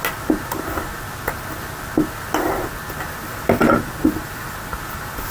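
Cardstock layers being handled and set down while a layered card is assembled: scattered small taps and clicks of card on the table, with a cluster of louder taps about three and a half seconds in.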